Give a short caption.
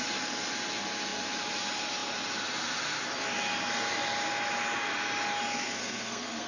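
Shark stick vacuum running continuously as its floorhead is pushed over a shaggy rug: a steady rush of suction with a thin, high steady whine from the motor.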